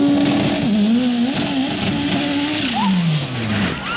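Racing buggy's engine revving hard under full throttle on a dirt track, its pitch wavering up and down, then sliding steadily down over the last second as the buggy tips over and rolls. A faint high whine rises and then falls away above the engine.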